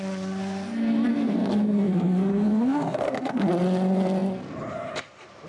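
Rally car engine revving hard at speed, its note falling and climbing as the gears change, with a sharp rise about two and a half seconds in and a drop-off near the end.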